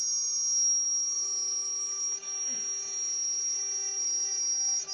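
An Omni CNC router's spindle whines at a high, steady pitch as its bit cuts through 18 mm MDF. The sound dips briefly about two and a half seconds in and again near the end.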